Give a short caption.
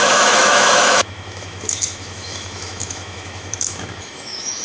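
A sharp snip as rubber fuel hose is cut with cutters.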